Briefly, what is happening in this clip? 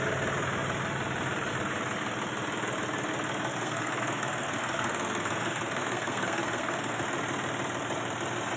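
John Deere 5310 tractor's three-cylinder diesel engine idling steadily.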